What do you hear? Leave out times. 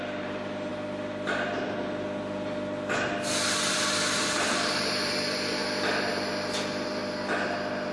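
Electric multiple unit standing at the platform, its onboard equipment humming steadily.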